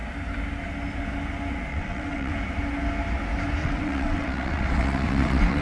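Freight locomotive hauling a train of tank wagons approaching and passing, its rumble growing steadily louder, with a steady hum from the locomotive.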